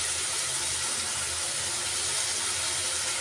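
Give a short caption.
Onion and ginger-garlic paste frying in hot oil in a kadhai: a steady, even sizzle.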